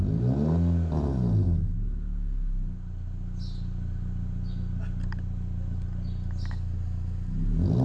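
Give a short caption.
2019 Honda Civic Sport's K20C2 2.0-litre four-cylinder idling through a catless RV6 downpipe.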